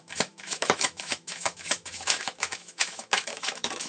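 Tarot deck being shuffled by hand: a fast, uneven run of sharp card clicks and flicks.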